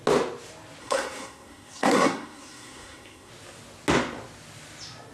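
Containers set down one after another on a kitchen countertop: about four hard knocks, the last as a glass syrup bottle is put down.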